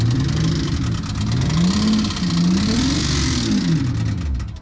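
BMW E38 ute's engine revving unevenly as the car pulls away, its pitch climbing and then falling, with a fast ragged ticking over the top. It sounds rough, which the owners put down to a connecting rod bent when the engine took in water.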